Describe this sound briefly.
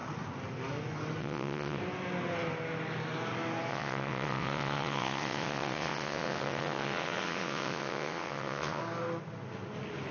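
Several banger racing cars' engines revving.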